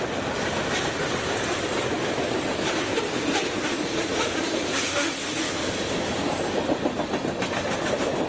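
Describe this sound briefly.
Loaded freight cars of a fast freight train (tank cars, covered hoppers, coil cars and boxcars) rolling past at speed: a steady, loud rumble of steel wheels on rail with scattered clatter and clicks from the wheel sets.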